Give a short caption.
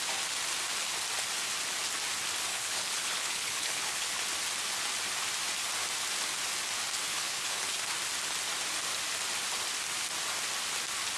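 Steady rain falling, an even hiss.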